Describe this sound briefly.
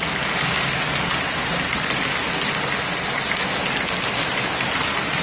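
HO-scale model freight train running over the layout track, its wagon wheels giving a steady rattle of many small clicks over the rails and joints.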